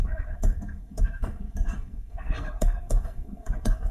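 Stylus tapping and scraping on a pen tablet while handwriting, a string of irregular clicks.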